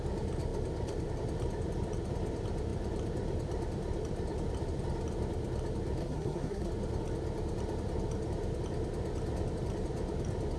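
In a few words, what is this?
diesel locomotive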